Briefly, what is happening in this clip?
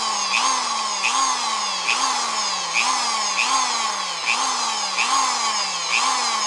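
Cordless drill boring a small pilot hole into the aluminium engine head casting of a Honda TMX Alpha 125.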